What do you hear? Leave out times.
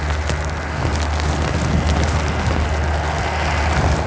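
Blizzard wind buffeting the microphone: a steady low rumble under a hiss of wind and blowing snow.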